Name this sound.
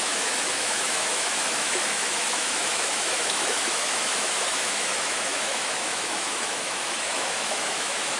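stream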